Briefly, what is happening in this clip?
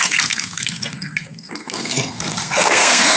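Shallow river water splashing and trickling as a plastic tray lined with beekeeper's honeycomb is dipped and lifted, water draining off it in broken spells.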